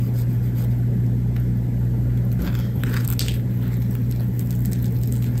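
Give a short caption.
Crisp fried panko crust of a curry bread crackling faintly under the fingers as it is handled.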